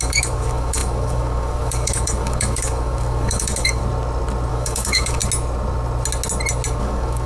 Sound effects > Other mechanisms, engines, machines
MECHRtch-Blue Snowball Microphone Winch, Wind Up, Squeaky, Mechanical Nicholas Judy TDC
A mechanical winch winding up with some squeaking.
squeak, Blue-brand, Blue-Snowball, mechanical, foley, wind-up, winch, squeaky